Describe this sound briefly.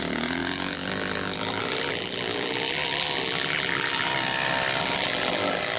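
Dirt bike engine revving hard under load as it climbs a steep hill, its pitch rising and falling with the throttle.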